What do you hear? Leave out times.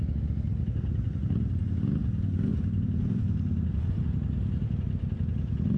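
ATV engine running hard off-road, its pitch rising and falling as the throttle is worked.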